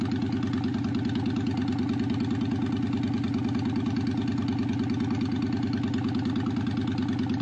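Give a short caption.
Honda Shadow Ace's V-twin engine idling steadily soon after a cold start, through Vance & Hines Cruzer pipes with the baffles taken out, giving an open, unbaffled exhaust note.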